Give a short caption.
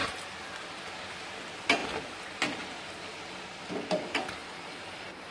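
Puris deep-frying in a steel kadhai of hot oil, a steady sizzle, with sharp clinks of a perforated steel skimmer against the pan.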